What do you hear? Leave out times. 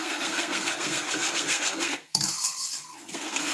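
Wire balloon whisk beating thin liquid (warm milk with sugar and yeast) in a bowl: fast, even scraping strokes of the wires against the bowl.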